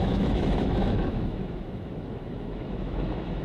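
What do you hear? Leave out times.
Tammermatic T700 rollover car wash running over the car, heard from inside the cabin: rotating brushes and water spray washing across the body and glass over a low machine rumble.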